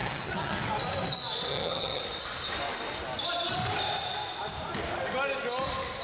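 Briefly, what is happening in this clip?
Basketball game play in an echoing gymnasium: the ball dribbling and bouncing on the hardwood floor, sneakers squeaking, and players' voices calling indistinctly.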